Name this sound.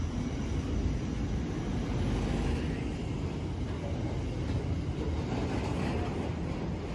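train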